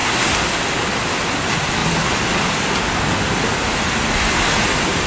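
Ocean waves washing onto a beach under strong wind: a steady rushing noise with an uneven low rumble from wind on the microphone.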